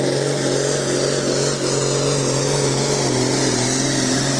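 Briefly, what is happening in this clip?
Case tractor's diesel engine pulling a weight-transfer sled under full load, held at steady high revs.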